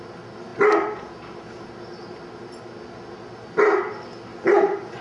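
A dog barking three short, single barks during play: one about a second in, then two close together near the end.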